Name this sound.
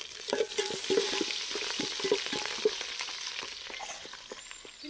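frying tempering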